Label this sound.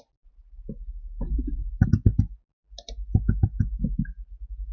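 computer mouse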